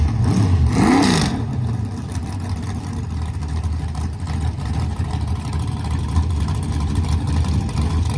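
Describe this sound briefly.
Drag car's engine running at low speed as it rolls up to the starting line, growing louder.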